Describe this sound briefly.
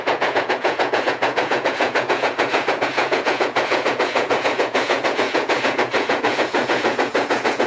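Steam locomotive working hard.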